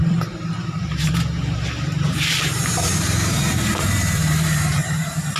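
Kawasaki Fury 125 crankshaft and connecting rod worked by hand, the rod clicking sharply about four times a second from about five and a half seconds in, over a low steady hum. The rod is damaged, noisy and due for replacement.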